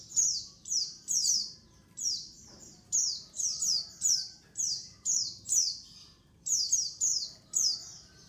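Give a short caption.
Female white-eye (pleci) calling noisily.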